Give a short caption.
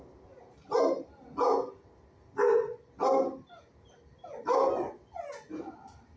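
A dog barking in a shelter kennel block.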